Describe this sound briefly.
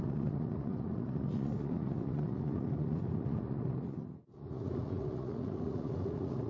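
Steady road and engine noise inside a moving car's cabin at highway speed: tyre roar with a low engine drone.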